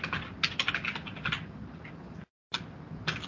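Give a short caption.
Typing on a computer keyboard: quick runs of keystrokes in three spells, with short pauses between them.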